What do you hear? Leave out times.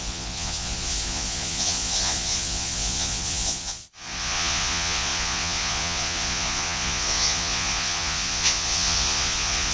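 Steady sizzling of chopped onion and amaranth leaves frying in hot oil in an iron kadai, with a few sharp clicks of the spatula against the pan as the leaves are stirred.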